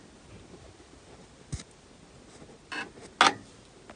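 A few brief clicks and knocks of handling, three in all, the loudest about three and a half seconds in, otherwise a quiet small room.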